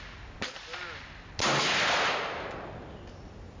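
A single loud rifle shot from a muzzle-braked rifle about one and a half seconds in, its report trailing off over most of a second.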